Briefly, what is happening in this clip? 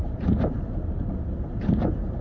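Steady road and tyre rumble inside a car driving on a snowy highway.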